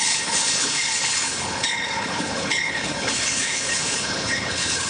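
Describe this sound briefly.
Amtrak GE Genesis P42DC diesel locomotive and its passenger cars rolling slowly into a station close by.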